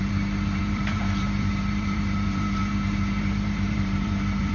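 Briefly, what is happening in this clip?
Steady machine hum: a low even drone with a faint higher whine above it, unchanging throughout.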